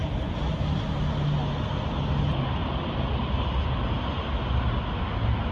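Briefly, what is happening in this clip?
Steady road-traffic noise with a low rumble.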